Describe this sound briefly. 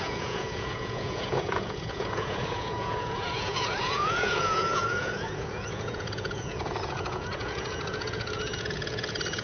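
Electric motors of radio-controlled scale crawler trucks whining, rising and falling in pitch with the throttle as the trucks crawl over rock.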